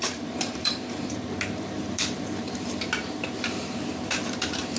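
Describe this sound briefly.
Side cutters snipping apart a plastic PC case fan and its wires: sharp snips and clicks at irregular intervals.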